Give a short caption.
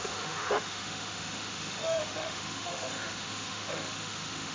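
Steady low hum of an idling engine.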